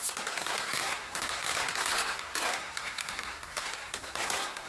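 Pyrotechnics going off all at once: a sudden start of rapid, irregular firecracker cracks and pops over a dense hiss as a line of red hand flares is lit. The cracking is loudest in the middle and eases a little near the end.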